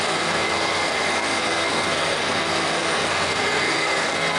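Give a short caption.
R68 subway car standing at a station, its equipment humming steadily with a thin high whine.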